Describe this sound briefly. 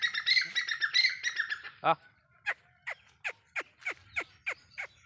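Grey francolin calling.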